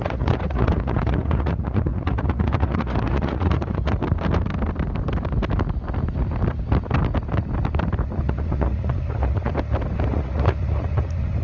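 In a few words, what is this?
car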